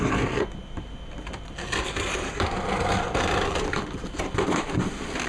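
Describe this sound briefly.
Cardboard parcel being opened by hand: packing tape slit and pulled, box flaps lifted, rustling and scattered clicks.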